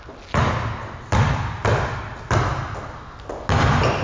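A basketball bouncing hard on an indoor court floor: about five dribbles at uneven spacing, each echoing in the gym. The last, near the end, is the loudest.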